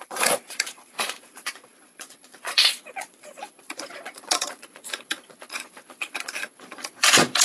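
Light, irregular clicks, taps and scrapes of metal tools and engine parts being handled, quiet throughout, with a short cluster of louder knocks near the end.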